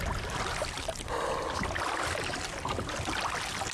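Kayak paddle strokes: the double-bladed paddle dips into the water, with light splashes and drips at irregular intervals.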